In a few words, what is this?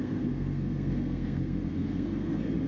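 motorcycle engine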